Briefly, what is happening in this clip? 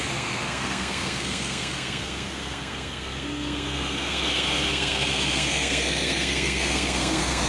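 Road traffic passing close by.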